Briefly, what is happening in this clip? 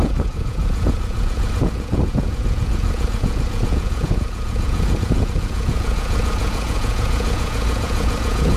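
Ford Escort RS2000 Mk2's Harris Performance-built four-cylinder engine on twin carburettors, heard from inside the engine bay as the car is driven hard: the engine runs under load and revs up and down, with intake noise and sharp cracks mid-way.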